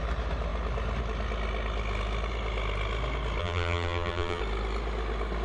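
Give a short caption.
Case IH Magnum 7230's six-cylinder diesel engine running loud and steady under heavy load as the tractor pulls a weighted sledge.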